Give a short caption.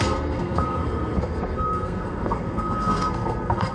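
Sharp plastic clicks from handling and adjusting a small mini tripod. Behind them run a steady low rumble and an irregular, repeating high beeping tone.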